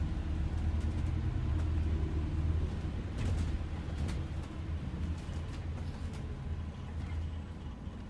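Inside the cabin of an ADL Enviro 400H MMC hybrid double-decker bus on the move: a steady deep rumble and hum of the drivetrain and road, with a few light rattles, easing off somewhat over the second half.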